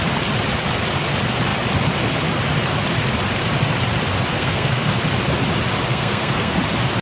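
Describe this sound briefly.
Shallow creek rushing over rocks and through small rapids: a steady, even rush of flowing water.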